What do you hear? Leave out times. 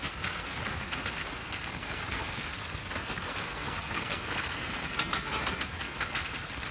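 Jacobite steam train's carriages running along the track: a steady rumble with the clickety-clack of the wheels over rail joints.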